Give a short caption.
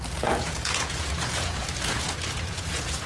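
Plastic zip-top bags crinkling and rustling as laminated cards are handled and slid into them.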